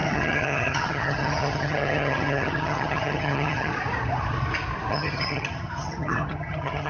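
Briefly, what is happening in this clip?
Busy street-market background: indistinct voices over a steady hum of traffic.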